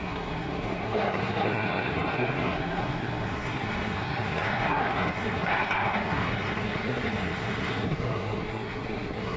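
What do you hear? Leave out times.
Hydraulic power unit of a compressed sawdust core plug press running with a steady hum and whine, with a few short knocks and hisses as the press moves.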